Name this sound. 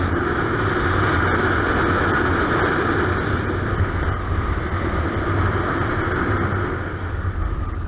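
wind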